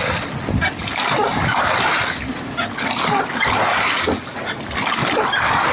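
Oars of a rowing sloep splashing through the water, a swell of splash with each stroke repeating every second or two.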